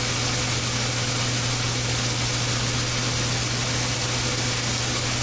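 Steady low hum under an even hiss: room tone, with nothing changing through the stretch.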